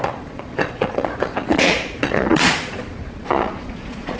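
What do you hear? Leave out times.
Kitchen handling sounds: knocks and clatter of plastic food containers.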